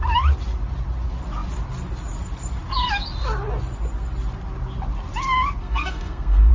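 Pug puppy whining, about four short high-pitched whimpers that slide up and down in pitch, as it struggles to climb a step.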